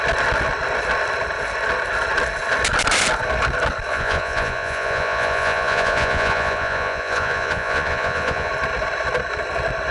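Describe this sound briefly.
SnowDog tracked snow machine's engine running steadily at travelling speed while towing a sled over snow.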